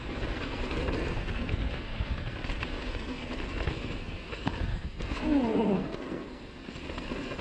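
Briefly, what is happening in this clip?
Mountain-bike riding on a dirt trail: wind buffeting the camera microphone over rumbling, rattling tyre and trail noise.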